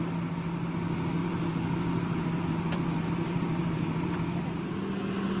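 Steady mechanical hum of a kitchen appliance with a low drone that shifts slightly in pitch near the end, and a faint click about two and a half seconds in.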